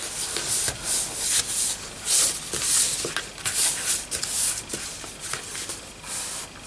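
Hands sliding over and pressing down cardstock, a stamped panel being smoothed onto a folded card base: a run of papery rustles and light scrapes with a few small taps.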